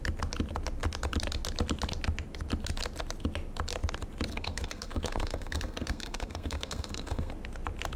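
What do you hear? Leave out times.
Fast, continuous typing on an HHKB Professional 2 keyboard with lubed Topre switches and stabilisers: a dense, even stream of keystrokes.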